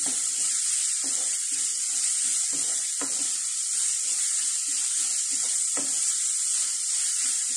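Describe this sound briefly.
Chopped onion, carrot and green beans sizzling in hot oil in a steel kadai.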